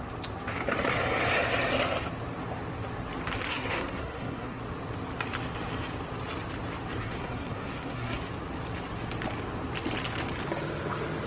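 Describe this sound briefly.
Kitchen food-preparation handling sounds: scraping, light crackling and soft knocks over a steady low hum.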